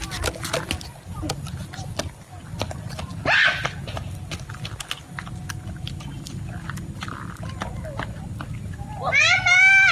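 Children shouting: a short loud yell about three and a half seconds in, then a long, high-pitched, wavering shriek near the end.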